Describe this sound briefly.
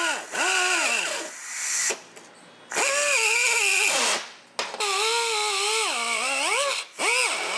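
Die grinder cutting a hole in a chainsaw's steel muffler. Its whine rises and sags in pitch as the bit bites and eases, in about six runs with short pauses between them.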